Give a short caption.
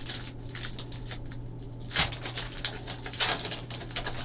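Trading cards being handled and slid against one another, with a foil card-pack wrapper crinkling and tearing open.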